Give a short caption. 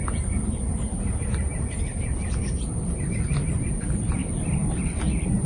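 Outdoor ambience: birds chirping in short repeated bursts over a steady low rumbling background noise and a thin, steady high-pitched whine.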